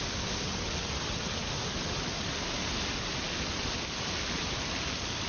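Stream running across a hill path and cascading off its edge onto rocks: a steady, loud rush of falling water.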